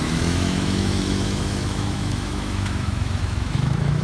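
Motor scooter engines running as motorbikes pass close by on the street, a low, steady engine note.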